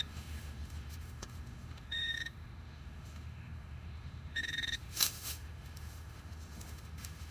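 A metal detector gives short warbling beeps, three in all: just at the start, about two seconds in and about five seconds in. Each beep signals metal in the freshly dug plug. A sharp click or scrape follows just after the last beep.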